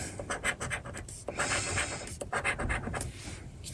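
Coin scratching the coating off a lottery scratchcard: faint, short, irregular scraping strokes.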